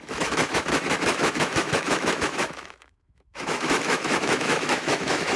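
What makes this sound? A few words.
jug of rocks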